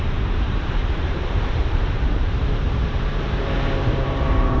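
Surf breaking on a shingle beach, with wind buffeting the microphone. About three seconds in, the steady drone of a low-flying aircraft's engine fades in and keeps building.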